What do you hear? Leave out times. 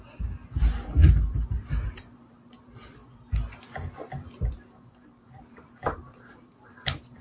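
Scattered clicks and low knocks at irregular intervals over a faint steady hum.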